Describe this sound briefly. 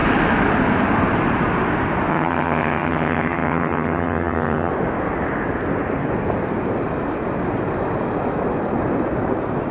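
Blue Angels F/A-18 Hornet jets taking off in formation.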